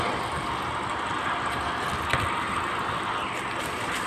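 Steady low background rumble, with a couple of brief crinkles and clicks from a plastic bag being opened around French fries, about two seconds apart.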